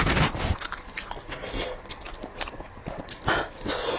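Close-miked eating of braised spicy lamb shank: biting and chewing the meat off the bone, in irregular clicks and bites. The loudest cluster is in the first second, with another strong bite about three and a half seconds in.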